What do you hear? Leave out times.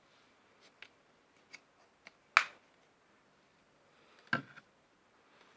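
A few scattered sharp clicks and taps against a quiet background.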